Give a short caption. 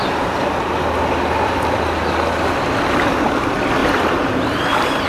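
Steady rush of water, from rain and floodwater running through a flooded street.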